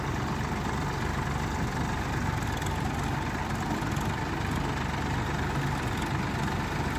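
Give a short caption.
Two diesel tractor engines running steadily, a Massey Ferguson 241 working a mitti (soil) loader machine beside a Mahindra 415.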